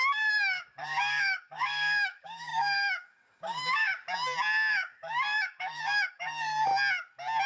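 Point Blank Calls Cry Baby open-reed call blown hard in a predator-distress sequence: a rapid series of about a dozen loud, pitched wailing cries, each roughly half a second, with added growliness or throatiness, shaped by cupped hands. It imitates an animal being attacked by another predator, meant to bring in coyotes, bobcats, foxes and other predators.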